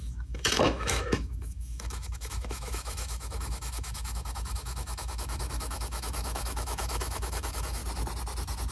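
Coloured pencil scribbling back and forth on a painted paper page, a steady rasping scratch. There are a couple of sharp clicks about half a second in.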